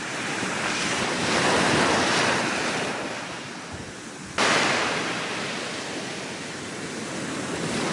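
Sea surf breaking and washing up on a beach, swelling and fading twice, with an abrupt jump in level about four seconds in.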